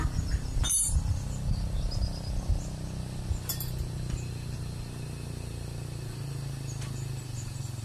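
Three sharp metallic clinks as a steel spanner and the parts of a disassembled PCP high-pressure hand pump are handled, the loudest a little over half a second in.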